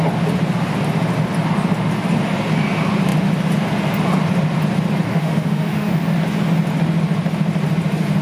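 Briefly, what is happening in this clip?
Steady low rumble of an E2 series Shinkansen running at speed, heard inside the passenger car.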